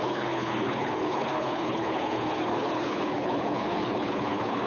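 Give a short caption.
Several winged sprint cars racing, their V8 engines running together in a loud, steady blend. The engine pitches rise and fall as the cars go through the corners and pass one another.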